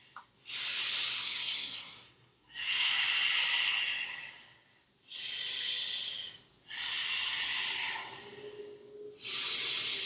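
A woman breathing audibly in and out in long, even breaths, about five in all, while holding a held yoga pose (a twisted chair pose).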